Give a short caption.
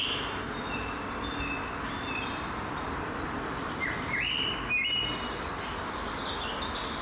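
Several songbirds singing in short, varied phrases throughout, over a steady background hum.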